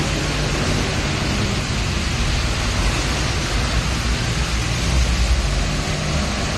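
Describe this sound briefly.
Heavy container trucks passing slowly, their diesel engines running with a low hum over a steady hiss of tyres on the wet road.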